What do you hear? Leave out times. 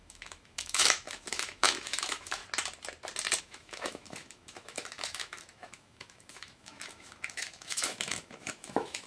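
Trading-card booster pack wrapper crinkled and torn open by hand. After a few faint ticks.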